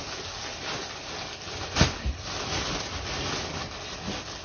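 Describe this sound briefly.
Clear plastic packaging bag crinkling and rustling as hands pull a new backpack out of it.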